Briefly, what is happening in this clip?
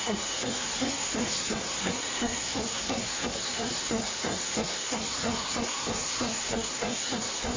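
Double Fairlie steam locomotive David Lloyd George under steam.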